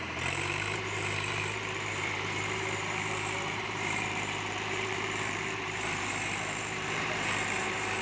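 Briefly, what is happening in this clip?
Swaraj 744XT tractor's diesel engine running at a steady pitch while hauling a loaded trolley through deep mud.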